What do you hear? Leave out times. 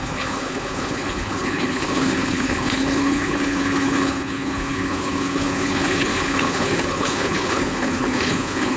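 John Deere 850 crawler dozer's diesel engine running steadily as the machine works, its pitch dipping slightly and recovering a few times.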